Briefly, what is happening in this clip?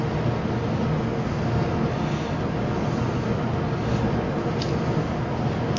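Loud, steady mechanical drone: a continuous rushing noise with a low hum under it, from machinery running in the shop.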